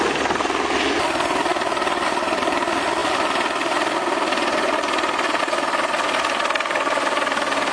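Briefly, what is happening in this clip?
Helicopter rotor and engine running steadily while the helicopter carries a sling load: a lineman hanging on a long line beneath it.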